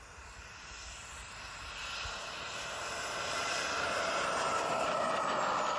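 Behotec 220 turbine jet engine of a scale RC F-4 Phantom running through its landing approach and touchdown. The whine grows steadily louder as the jet comes in, is loudest about five seconds in as it passes close, and drops in pitch as it goes by.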